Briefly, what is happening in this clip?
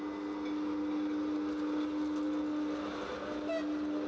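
Class 162 electric locomotive pulling a passenger train away, its electrical equipment and traction-motor blowers giving a steady whine over fan noise as it passes.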